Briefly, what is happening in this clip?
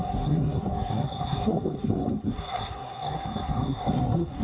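Fliteboard Ultra eFoil's electric motor and propeller whining at a steady, slightly wavering pitch as the board flies on its hydrofoil. Under the whine, a rumble of wind on the microphone comes and goes.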